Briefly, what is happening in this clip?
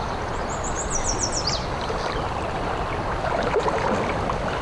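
Steady rush of flowing river water.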